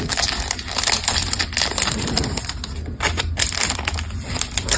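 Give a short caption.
Thin clear plastic wrapper on a trading card crinkling in irregular crackles as it is peeled open by hand.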